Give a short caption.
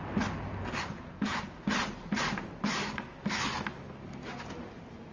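A carrot being julienned on a handheld plastic julienne slicer with steel teeth.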